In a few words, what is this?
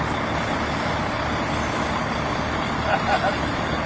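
crane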